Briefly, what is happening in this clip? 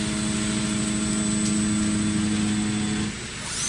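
WFL M60 MillTurn CNC mill-turn machine running, a steady mechanical hum and whine from its spindle and drives.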